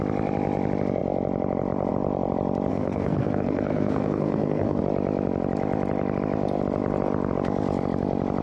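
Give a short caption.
Two-stroke chainsaw running steadily, its engine note wavering slightly under load.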